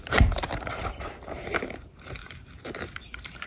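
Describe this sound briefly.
A canvas tote bag and its contents being handled: rustling fabric, with soft knocks and clicks as items are moved about and set down on a table.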